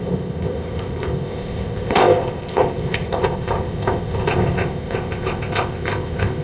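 A Phillips-head screwdriver tightening a mounting screw into a plastic appliance grill: one sharp click a little over one and a half seconds in, then a run of faint, irregular ticks as the screw is turned.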